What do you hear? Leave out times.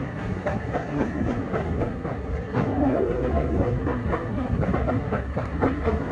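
Steam-hauled heritage train running, heard from an open carriage window, its coach wheels clicking steadily over the rail joints.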